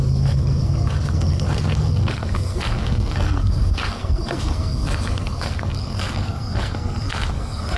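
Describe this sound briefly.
Car rolling slowly along a gravel road, a low rumble heard from inside the cabin.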